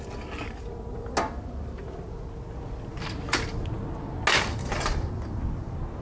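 Folding metal-framed beach chair being opened and set down on concrete: a few sharp metal clacks, the loudest about four and a half seconds in.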